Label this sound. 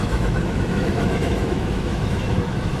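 freight train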